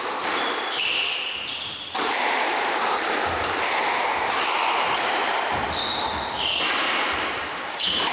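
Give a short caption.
Squash rally: the ball is struck by rackets and thuds off the court walls again and again, with sneakers squeaking in short chirps on the wooden floor, over a steady rushing background noise.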